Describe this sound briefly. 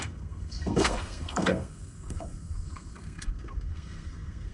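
A spinning rod being cast and a lure worked from an aluminium boat: a few short swishes and knocks.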